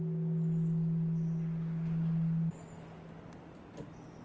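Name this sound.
temple bell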